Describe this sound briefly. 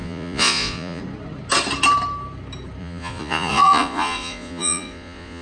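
Sharp metal-on-metal clinks and taps from tools and engine parts being handled.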